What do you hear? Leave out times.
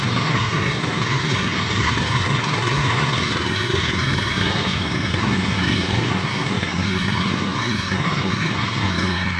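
An engine running steadily at one speed, with no change in pitch or level.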